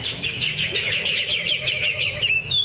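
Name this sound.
songbird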